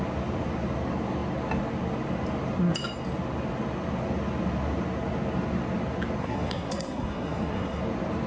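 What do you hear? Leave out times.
Eating sounds at a table: a metal spoon clinking and scraping in a ceramic rice bowl, over a steady background hum.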